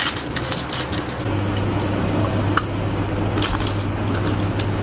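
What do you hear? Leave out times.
A red plastic candy wrapper crackles densely as it is torn open by hand. A few separate sharp crackles and crunches follow as the candy is bitten and eaten.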